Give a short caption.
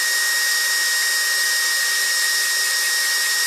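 Chevalier surface grinder running.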